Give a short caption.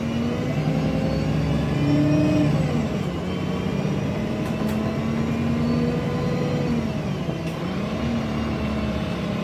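Alexander Dennis Enviro 200 MMC bus's diesel engine and drivetrain, heard from inside the passenger saloon as the bus drives. The engine note climbs in pitch and falls back again several times as the bus accelerates through its automatic gears, over a constant road rumble.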